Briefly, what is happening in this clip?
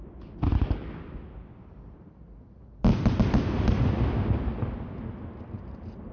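Senatore Fireworks aerial shells bursting in a fireworks display.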